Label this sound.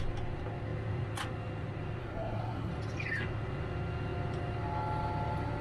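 tractor engine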